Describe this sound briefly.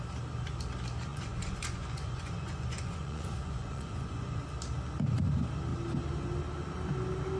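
Scattered plastic clicks and snaps from a GoPro Hero 11 protective waterproof housing being handled, its latch and mount worked by hand.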